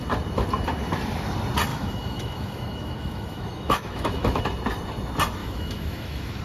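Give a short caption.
Hiroden Green Mover LEX low-floor tram rolling past close by over street track.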